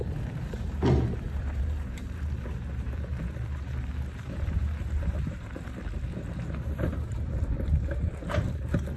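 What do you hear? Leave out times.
Chicken cooking in dark sauce in a clay pot, with a steady low rumble and sizzle. Sharp clicks of metal tongs and utensils against the pot and bowl come through it.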